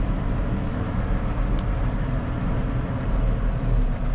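Tractor engine running steadily with a low hum while the tractor reverses, a trailed sprayer hitched behind.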